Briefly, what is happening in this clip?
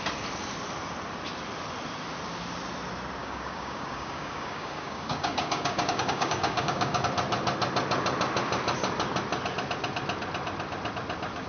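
Excavators working on demolition rubble: steady diesel machinery noise.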